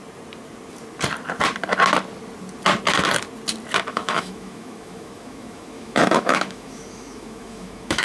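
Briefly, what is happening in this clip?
Irregular small clicks and taps of beads and tools being handled and set down on a hard work surface, coming in short clusters.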